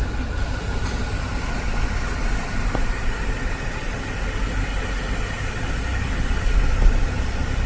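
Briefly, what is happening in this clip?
Steady low rumble of a car's engine and tyres, heard from inside the cabin while driving slowly through town traffic.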